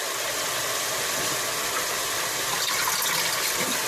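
Hot homemade chicken stock being poured into a measuring pitcher, a steady splashing fill with a brief louder patch about three seconds in.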